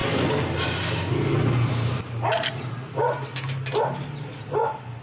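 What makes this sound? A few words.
dog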